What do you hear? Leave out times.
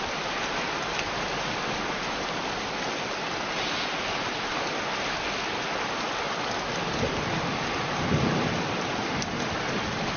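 Steady rain falling during a thunderstorm.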